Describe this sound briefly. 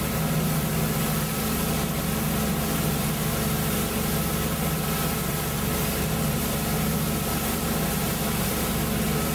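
Fishing boat's engine running at speed, steady.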